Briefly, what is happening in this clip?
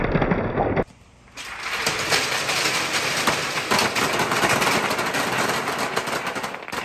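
Dozens of billiard balls rolling down a perforated board chute and clacking against one another as they pile up in a wooden trough.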